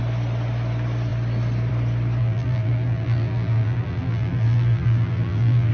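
A steady low mechanical hum with a faint higher tone above it, like a motor running at a constant speed.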